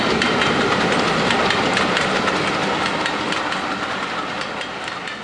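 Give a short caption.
A train going by on rails.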